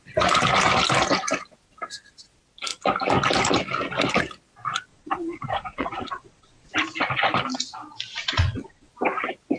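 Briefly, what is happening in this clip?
A hand mixing flour into cold salted water in a bowl to make arepa dough, heard through a video call as faint, irregular wet swishes that come and go.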